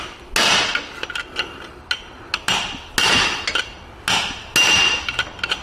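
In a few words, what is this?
hammer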